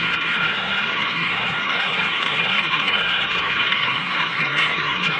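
Home-made double-walled stove burning hard with air forced in through a side hose: a steady, loud roar of blown air and flame with a high, even whine over it.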